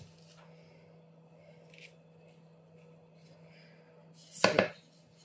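Mostly quiet, with a faint steady hum, and one short sharp clatter about four and a half seconds in: a wooden spatula striking a plastic mixing bowl.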